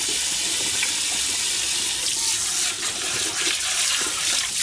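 Kitchen tap running in a steady stream into a stainless steel sink while a bowl is rinsed and rubbed by hand under the water.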